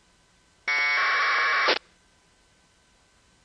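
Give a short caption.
Two APRS packet bursts on 144.390 MHz, received through an RTL-SDR in narrowband FM.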